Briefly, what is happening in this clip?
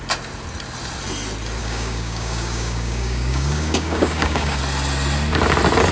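Stuck Jeep Wrangler's engine running under load while it is winched out, its pitch and level rising through the pull.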